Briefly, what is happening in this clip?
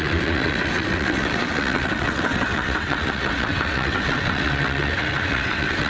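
Freight train of coal hopper cars rolling past: steel wheels running on the rails in a steady, unbroken rolling noise.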